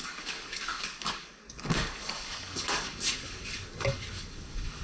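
A front door and a barred metal security screen door being unlatched and opened: three sharp clicks of the latches and handle, about two, three and four seconds in.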